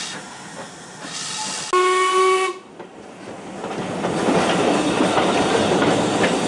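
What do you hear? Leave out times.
Ivatt Class 2MT steam locomotive 46447 working alongside.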